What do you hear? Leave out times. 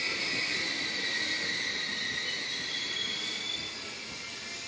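Regional push-pull passenger train with a control car leading, rolling into the station and braking.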